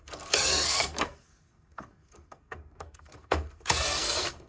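Power screwdriver running in two short bursts about three seconds apart, backing screws out of the plastic cover panel of a ductless mini-split head, with light clicks and taps between.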